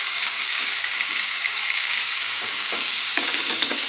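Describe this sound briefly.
Freshly added chopped tomatoes sizzling in hot oil with onions and green chillies in a non-stick kadai, a steady frying hiss. The mix is stirred.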